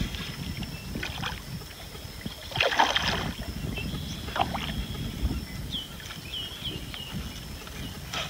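A hooked fish splashing and thrashing at the water surface beside a small boat, in a few short bursts, over a low rough rumble.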